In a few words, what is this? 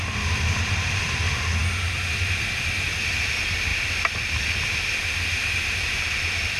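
wind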